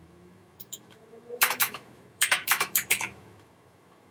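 Typing on a computer keyboard: a few scattered keystrokes about half a second in, then two quick runs of keystrokes between about one and three seconds in.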